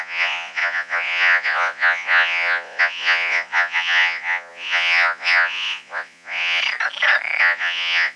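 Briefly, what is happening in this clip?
Many frogs croaking together in a dense chorus of overlapping calls, with a few brief lulls.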